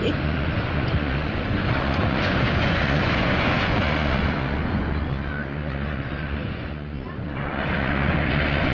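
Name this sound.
ocean surf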